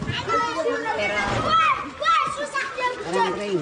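A group of children shouting and squealing at play, several high voices overlapping.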